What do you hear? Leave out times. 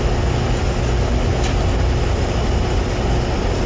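Steady low room rumble with no other sound standing out.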